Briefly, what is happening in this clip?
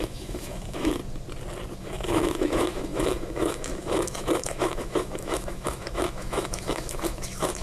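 Biting and chewing powdery frozen ice coated in matcha powder: soft, continuous crunching and crackling, with a few sharper cracks scattered through.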